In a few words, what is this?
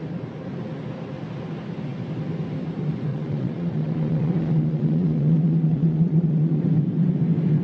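car wash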